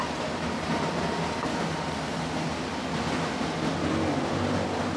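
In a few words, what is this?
traffic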